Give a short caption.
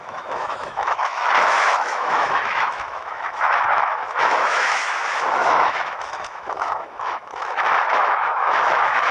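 Wind rushing over the microphone of a camera mounted on a moving bike.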